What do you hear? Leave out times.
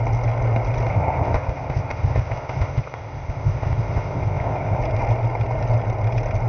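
Steady, loud rumble of a bicycle rolling along a paved path, tyre and road vibration and wind picked up through a handlebar-mounted GoPro Hero 4 in its housing.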